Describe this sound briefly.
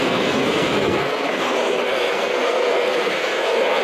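An electric-hauled freight train of tank wagons and car-carrier wagons rolls past close by on a curve. Its wheels rumble and rattle over the rails, with thin squealing tones from the wheels.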